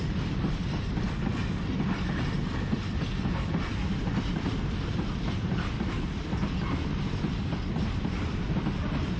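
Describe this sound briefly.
A long freight train of four-axle Eaos open wagons rolling past close by: a steady, loud rumble and clatter of steel wheels on the rails and over rail joints.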